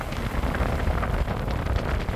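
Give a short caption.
Motorcycle being ridden along a road, its engine running under wind noise buffeting the microphone.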